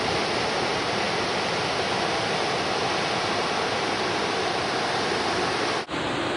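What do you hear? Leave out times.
Steady rush of breaking ocean surf.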